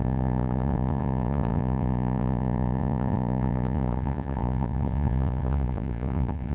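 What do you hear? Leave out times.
Yamaha V-Star 650's air-cooled V-twin running through Vance & Hines Longshot exhaust pipes, holding a steady note at cruising speed.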